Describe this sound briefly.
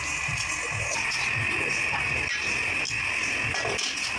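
A metal spatula scrapes and clinks now and then against an aluminium wok as a thick, simmering coconut-milk stew of taro leaves and squid is stirred, over a steady low rumble and hiss.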